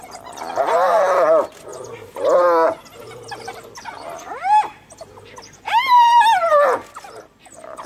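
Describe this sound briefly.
Spotted hyena, cornered and bitten by African wild dogs, giving loud distress calls.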